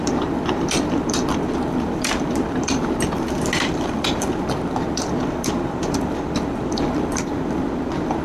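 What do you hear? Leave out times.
Crispy fried chicken coating crackling as it is bitten and chewed.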